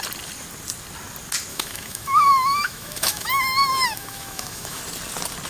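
A puppy whines twice, two short high calls about a second apart, the second rising and falling. Just before them come two sharp cracks, likely from the wood fire.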